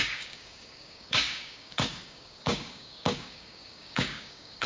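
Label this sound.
chopping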